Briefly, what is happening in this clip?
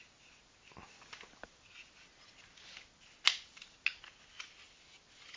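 Cardboard packaging handled by hand: scattered rustles, scrapes and light taps as a small box and its cardboard inner tray are turned over and pulled apart.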